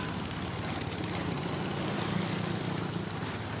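Long-tail boat engine running steadily on the river, a low hum with a noisy wash over it.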